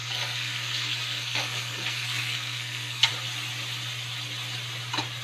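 Pieces of fried chicken sizzling in a wok with onion and garlic as they are stirred with a metal spatula. The spatula knocks against the pan a few times.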